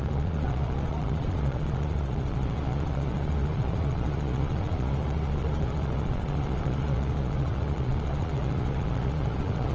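Robinson R66 turbine helicopter in flight, heard from inside the cabin: a steady drone of rotor and engine.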